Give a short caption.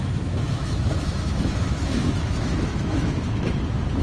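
CSX freight train's empty steel-coil cars rolling past close by: a steady low rumble of steel wheels on the rails with clickety-clack.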